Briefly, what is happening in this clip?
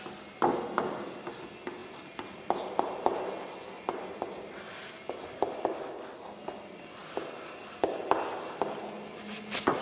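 Handwriting: a pen or chalk scratching and tapping across a writing surface in short, irregular strokes.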